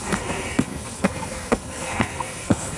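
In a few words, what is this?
footsteps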